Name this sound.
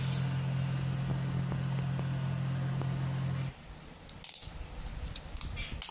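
3D printer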